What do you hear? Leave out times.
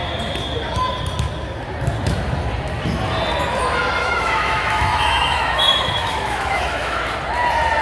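Busy gym hall during volleyball warm-ups: many voices talking and calling out, volleyballs being hit and bouncing on the hardwood court, with short high sneaker squeaks several times, all in a large echoing hall.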